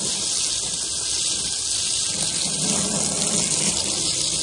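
Garden hose spray nozzle jetting a steady stream of water onto an opened blue crab and the plastic tabletop under it, rinsing out the crab's insides: an even, unbroken hiss of spray.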